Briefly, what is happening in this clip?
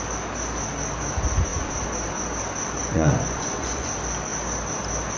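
A steady, high-pitched insect trill runs throughout. Over it, a red wire is handled and pushed into a plastic wall switch plate.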